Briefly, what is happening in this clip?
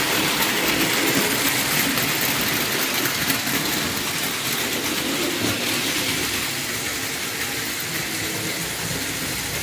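Model trains running on the layout: a continuous rattling rumble of small wheels on track, with an electric motor hum that wavers up and down.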